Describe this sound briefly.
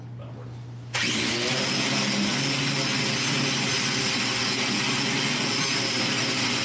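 Handheld power grinder shaping a Mustang's rear bumper around the exhaust tip.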